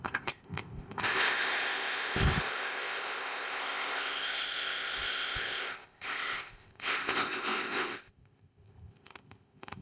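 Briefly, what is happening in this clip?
DeWalt DCD708 20V brushless compact drill/driver spinning with no load.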